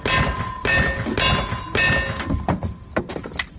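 A lever-action rifle fired in a quick string, shots about half a second apart over the first two seconds, each hit followed by the ring of steel targets. Softer clicks follow near the end as the lever is worked.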